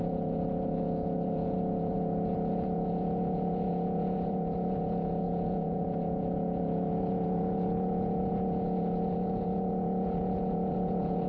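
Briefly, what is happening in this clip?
Motorcycle engine running at a steady cruising speed, its pitch holding nearly level, with wind noise on the microphone.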